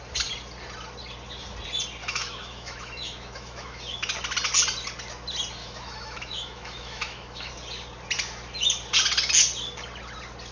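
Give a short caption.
Budgerigars chattering: a steady string of short, high chirps and squawks.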